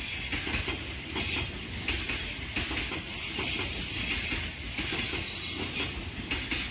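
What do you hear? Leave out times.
Container freight train's wagons rolling past, steel wheels clattering over the rail joints in a dense run of knocks.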